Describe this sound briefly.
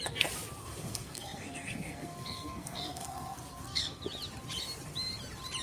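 Small birds chirping and twittering in the background.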